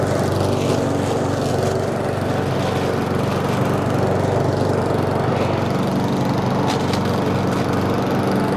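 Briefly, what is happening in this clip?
Murray walk-behind push mower with a Briggs & Stratton petrol engine, running steadily while its blade cuts through weeds.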